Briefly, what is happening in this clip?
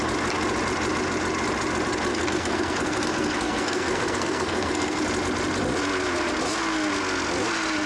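Arctic Cat Mountain Cat 800 snowmobile's two-stroke twin engine running loud and steady.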